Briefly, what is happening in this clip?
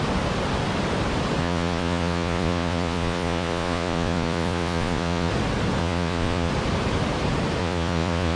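Waterfall's water rushing steadily: an even, unbroken hiss spread from deep to high.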